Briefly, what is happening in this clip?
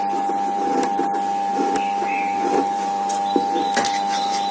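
Light scratching of a pointed metal tool scoring vein lines into a green crepe paper leaf, in repeated short strokes with small clicks, over a steady background hum.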